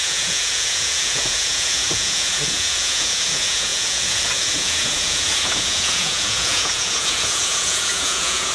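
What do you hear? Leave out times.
Narrow-gauge steam tank locomotive hissing loudly and steadily with escaping steam.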